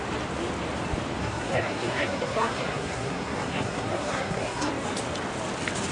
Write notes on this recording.
Exiting Grand Central-42nd Street Station through a less known passage that leads to a lobby of a building.